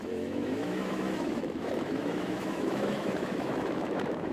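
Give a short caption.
Turbo S side-by-side's engine running hard along a dirt track, its pitch rising and falling over and over with the throttle.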